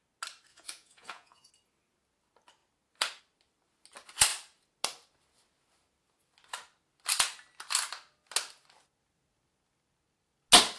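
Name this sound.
airsoft rifle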